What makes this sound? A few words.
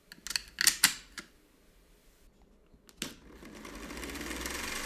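toy motor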